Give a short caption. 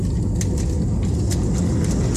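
Jet airliner heard inside the cabin, rolling down the runway for takeoff.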